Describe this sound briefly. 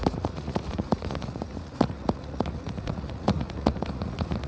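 Ride noise from an e-bike rolling along a concrete path: a steady low rumble of tyres and wind with constant irregular rattling clicks from the bike and camera shaking.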